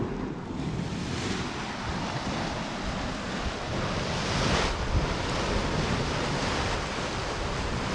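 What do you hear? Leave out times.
Churning Caldron, a scalding but not boiling hot spring pool, churning and surging as gas rumbles up through vents and roils the water.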